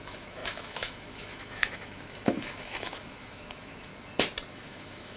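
LP record jackets being handled and swapped: scattered faint taps and knocks, about seven spread over a few seconds, over a steady high hiss.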